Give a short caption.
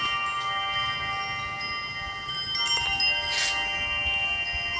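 Metal tubular wind chimes ringing in the wind: a wooden striker knocks the aluminium tubes, setting off many overlapping, lingering tones at different pitches.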